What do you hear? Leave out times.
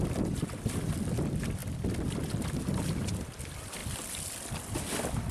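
Water splashing and pouring off a nylon cast net as it is hauled out of a pond, with wind buffeting the microphone.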